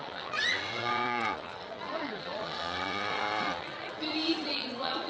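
Cows mooing twice, each moo a drawn-out call that rises and falls in pitch, the second longer than the first, over the chatter of a crowd.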